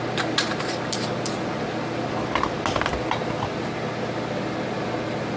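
Small plastic makeup items being handled and set down: a scattering of about ten short clicks and taps, the sharpest just after the start and about two and a half seconds in.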